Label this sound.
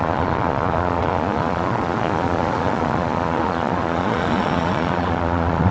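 ambient noise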